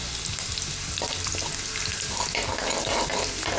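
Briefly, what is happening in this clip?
Vadouvan (vadagam) frying in hot oil in a kadai, sizzling steadily with dense crackles and sharp pops as it tempers.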